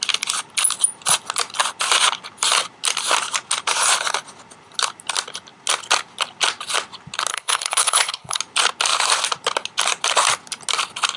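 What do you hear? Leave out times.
Pieces of a Turnstile twisty puzzle clicking and rattling as they are turned by hand, in quick runs of many small clicks with brief pauses.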